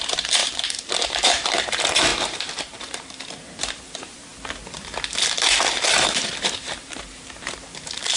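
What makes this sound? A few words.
card pack wrapper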